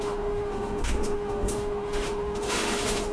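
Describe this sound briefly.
Scattered clicks, knocks and rustling from someone moving about and handling things, over a steady low hum.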